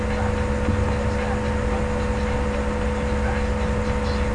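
Steady background hum and hiss from an open microphone, with a few faint ticks.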